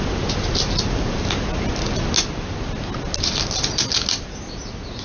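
A paper sticker being peeled from its backing and pressed onto a sticker album page: scattered short crackles and clicks of paper, the sharpest a little before two seconds in and a quick run of them between four and five seconds.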